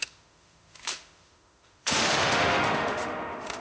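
Two small clicks, then about two seconds in a single shot from a double-barrel .500 Nitro Express elephant rifle: a sharp, very loud report that rings out and dies away over about two seconds.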